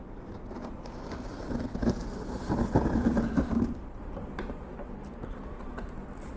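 An open scissor blade dragged along packing tape on a cardboard box, a scratchy rasp that runs for about three and a half seconds and is loudest near the end of the cut. Then the cardboard flaps are pulled open with light clicks and rustles.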